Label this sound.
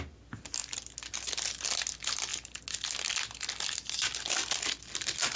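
foil wrapper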